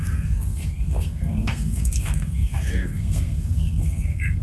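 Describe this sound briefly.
Newborn black and tan coonhound puppies making little grunty noises and short thin squeaks while they sleep.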